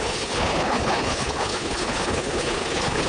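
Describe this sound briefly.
Hurricane eyewall winds howling with driving rain: a loud, steady rush with brief surges.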